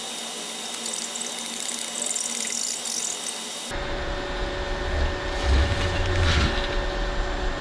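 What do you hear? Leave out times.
TIG welding on thin-wall stainless steel pipe: a steady hiss with a faint electrical hum.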